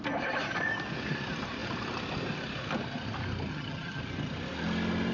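Honda 50 four-stroke outboard motor running over wind and water hiss, with two sharp knocks. Its steady engine note grows stronger near the end.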